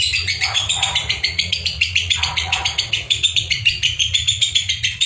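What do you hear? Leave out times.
Lovebirds of the Fischer's type chattering without a break: a rapid, unbroken stream of high, shrill chirps. This nonstop chatter is what keepers call a 'konslet' lovebird.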